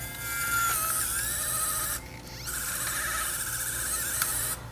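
Sony CCD-TR71 8mm camcorder's tape-loading mechanism running: its small motor and gear train whine in two runs of about two seconds each with a short pause between, as the tape is pulled out and wrapped almost 360 degrees around the head drum.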